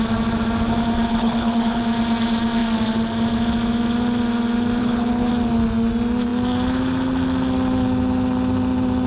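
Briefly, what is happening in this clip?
DJI F450 Flamewheel quadcopter's motors and propellers humming as heard from the onboard camera, the pitch bending up and down with throttle changes, over a rush of wind noise.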